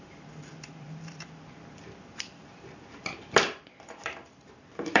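Scissors snipping through the inner core strands of paracord: a series of short, sharp snips and clicks, faint at first, the loudest about three and a half seconds in.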